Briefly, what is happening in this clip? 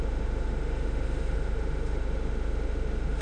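Steady low-pitched background hum.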